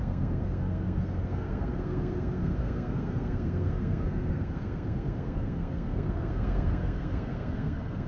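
Steady low rumble of city street background noise, most likely traffic, with a faint steady hum in the middle.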